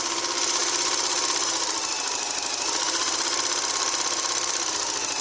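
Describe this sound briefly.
Late-1950s Belvedere portable straight-stitch sewing machine running at full speed, stitching through fabric.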